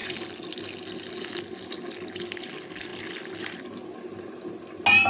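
Broth poured into a pot of stuffed cabbage rolls: a steady splashing pour that stops suddenly about three and a half seconds in. A little over a second later comes a short, loud clank.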